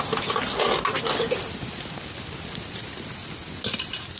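Light clicks and knocks of hands working cut catfish pieces in a metal pan, then a steady high insect drone with a single sharp clank near the end as an iron kadai is set down on the stone hearth.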